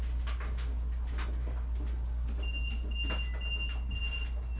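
HermeLijn tram standing at a stop with a steady low hum from its equipment, and clicks and knocks around it. From about halfway through, a high-pitched warning beep sounds in pulses about twice a second, typical of the tram's door-closing warning.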